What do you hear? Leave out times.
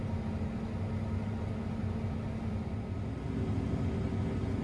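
New Holland combine harvester cutting wheat with a MacDon draper header, heard from inside the cab: a steady machine drone with a few held tones.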